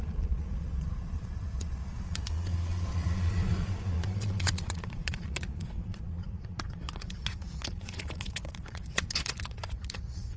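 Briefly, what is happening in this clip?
Chewing and the crinkling of a foil-lined snack-bar wrapper.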